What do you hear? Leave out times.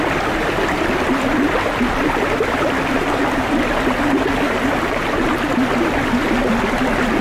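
Shallow creek water running steadily over rocks and pebbles.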